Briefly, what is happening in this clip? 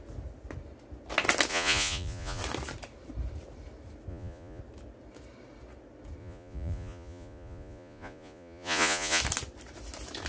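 A tarot deck being shuffled by hand: a few sharp card clicks.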